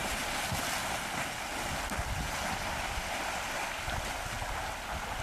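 Wind buffeting the microphone over shallow seawater washing and splashing along a rocky shore.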